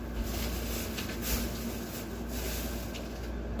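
Plastic grocery bag rustling and crinkling in several irregular bursts as it is handled.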